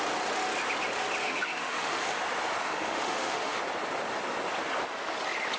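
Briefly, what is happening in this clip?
Go-karts running on a track: a steady engine drone with a high squeal that comes and goes several times, typical of kart tyres scrubbing through corners.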